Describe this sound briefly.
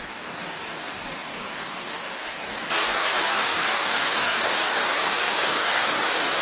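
Steady rushing hiss of a thin mountain waterfall splashing down layered rock ledges.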